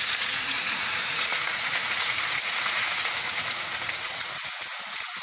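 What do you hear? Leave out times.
Chopped onions sizzling in hot mustard oil in a heavy kadhai as they go in.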